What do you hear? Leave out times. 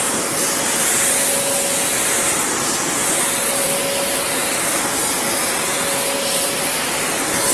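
DeVilbiss DV1 clear-coat spray gun hissing as it sprays clear coat, the hiss swelling and fading with each pass. Under it the inflatable booth's blower fan gives a steady whine.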